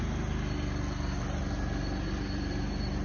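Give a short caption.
Engine of an Argo XTV amphibious ATV on tracks, running hard as it crawls through deep swamp mud, heard from the driver's seat.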